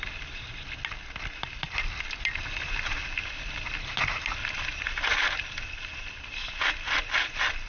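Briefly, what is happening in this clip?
Mountain bike rolling fast downhill on a gravel track: tyres crunching over loose gravel under a steady rumble of wind and road noise, with the bike's frame and parts rattling in many short clicks and knocks over bumps.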